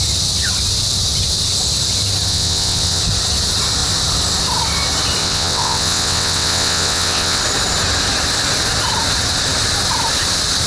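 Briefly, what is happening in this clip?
Outdoor roadside forest ambience.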